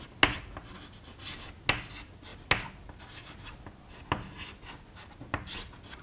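Chalk writing on a chalkboard: faint, irregular short taps and scrapes as a word is written, with a quick cluster of strokes near the end.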